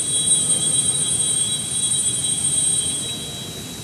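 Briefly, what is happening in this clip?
Small altar bell ringing at the elevation of the consecrated host, marking the consecration.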